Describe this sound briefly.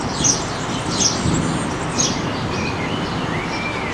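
Small birds chirping.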